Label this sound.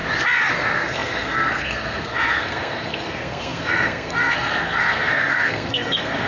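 bird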